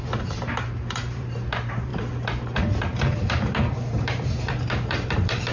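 Light, irregular clicking and ticking of small metal parts handled by hand on a steel turkey fryer stand, as screws and the braided gas hose fitting at the burner valve are fingered into place. The clicks come thicker about halfway through.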